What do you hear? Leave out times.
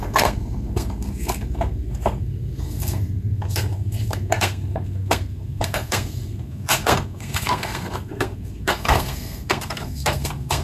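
Plastic projector housing being handled and fitted onto its metal chassis: irregular clicks, taps and knocks as the case parts are pressed and slid into place, over a low steady hum.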